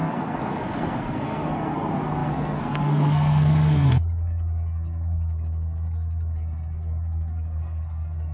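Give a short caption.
Drag-racing street cars at the starting line: engines idling with a steady low hum.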